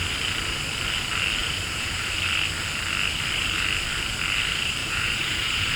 茅埔坑溼地, 南投縣埔里鎮桃米里 - Frogs chirping
Frogs chirping, In Wetland Park